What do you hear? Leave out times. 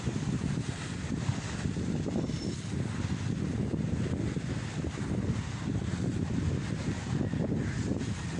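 Strong wind buffeting the microphone over rough sea waves breaking and churning against a concrete seawall, a steady loud rush whipped up by southwest monsoon winds.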